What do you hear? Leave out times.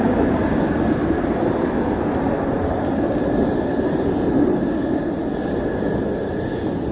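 Mitsubishi F-2 fighter's single F110 turbofan rumbling as the jet climbs away out of sight into the cloud, the sound slowly fading.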